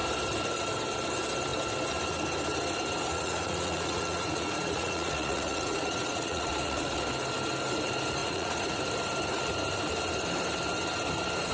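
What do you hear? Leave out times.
Singer 4432 heavy-duty sewing machine running at a steady high speed while free-motion quilting with a darning foot and the feed dogs lowered.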